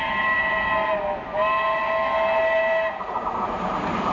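Steam locomotive 70000 Britannia whistling two long blasts, each several steady notes sounding together, the second starting with a slight rise in pitch. After the whistle, the approaching train's running noise builds up.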